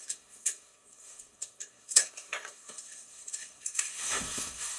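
Light plastic clicks and knocks from hands handling a Husqvarna 353 chainsaw on a workbench, the sharpest about two seconds in, with a short rustle around four seconds in.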